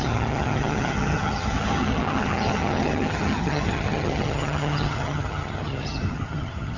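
A road vehicle passing, its engine and tyre rumble loudest about a second in and then slowly fading away.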